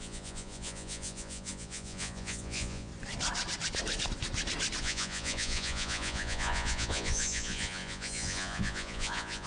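Hands rubbing over bare skin, along the arm and palm against palm, close to the microphone: a fast, rhythmic run of dry, hissy strokes that gets louder and denser about three seconds in.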